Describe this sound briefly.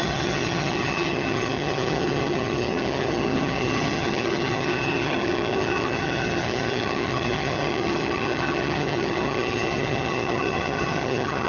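Double-stack intermodal container train's cars rolling past at speed: loud, steady rumble of steel wheels on the rails, with steady high-pitched tones running over it.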